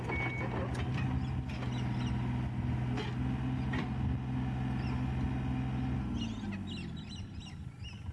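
Yanmar VIO27 mini excavator's three-cylinder diesel running steadily under load, with a few clanks from the machine and one last beep of its travel alarm at the start. About six and a half seconds in the engine revs fall away toward idle.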